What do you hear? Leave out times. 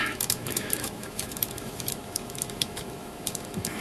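Plastic parts of a Bandai Master Grade 1/100 Victory Gundam model kit clicking and tapping as they are handled and pressed together by hand: a run of small, irregular clicks.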